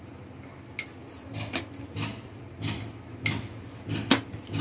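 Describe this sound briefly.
Wooden rolling pin rolling out dough on a round rolling board (chakla): a few sharp clicks.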